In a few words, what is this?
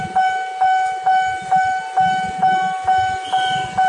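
crossing bell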